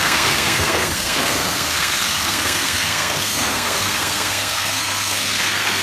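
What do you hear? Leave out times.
Uneven swishing strokes of a long-handled brush scrubbing a soaked rug.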